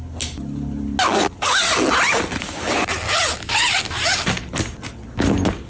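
Zipper on a fabric packing cube being pulled shut in a series of quick rasping strokes, with a few sharp clicks.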